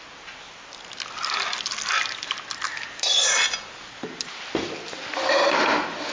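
A steel spoon scraping and clinking against a steel pot and bowl while thick fish curry is poured and spooned out, with the wet slop of the gravy. There is a run of scrapes and clicks, and two louder bursts about halfway and near the end.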